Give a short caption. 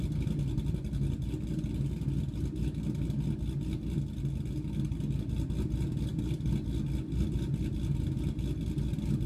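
2013 Shelby GT500's supercharged 5.8-litre V8 idling steadily on aftermarket L&M NSR camshafts, heard at the quad exhaust tips. The exhaust runs through ARH long-tube headers with no catalytic converters and the stock mufflers.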